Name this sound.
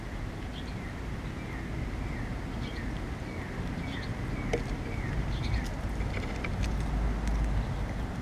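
bird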